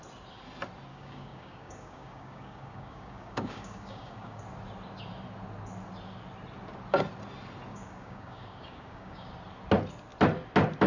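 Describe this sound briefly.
Hammer tapping a wooden drawer front through a cloth to seat it back onto its nails.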